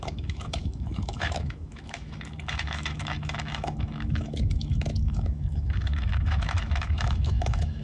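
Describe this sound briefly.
A dog crunching and chewing dry food pellets from a plastic bowl: many small, irregular crunches and clicks.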